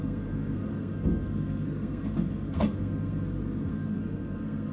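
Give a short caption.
SNCB AM08 Desiro ML electric multiple unit standing at a platform: its onboard equipment gives a low rumble with a steady mid-pitched whine, slowly fading, and a couple of faint clicks.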